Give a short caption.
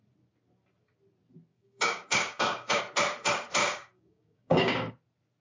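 A small hammer tapping the wooden body of a jointer plane to back the blade off.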